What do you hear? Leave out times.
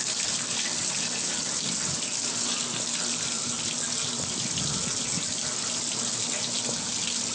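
Water spraying from a hose onto a gas grill, splashing and running off its metal lid and control panel.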